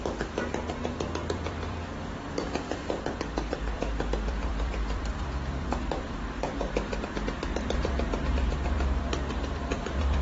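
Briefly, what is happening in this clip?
Quick, irregular soft taps of a round-headed paint dauber dabbing acrylic paint onto canvas.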